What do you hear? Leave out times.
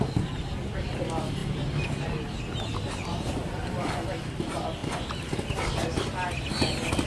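A horse cantering and jumping on sand footing, its hoofbeats thudding.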